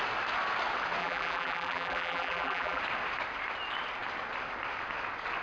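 Audience applauding, the clapping slowly thinning so that single claps stand out near the end.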